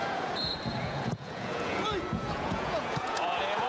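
Football match broadcast sound: voices over the play, with one sharp thud just over a second in and a few softer thumps.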